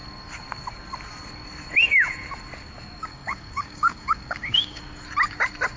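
Month-old Bắc Hà puppies whimpering: a loud falling whine about one and a half seconds in, then a run of short, high squeaks and a wavering whine near the end.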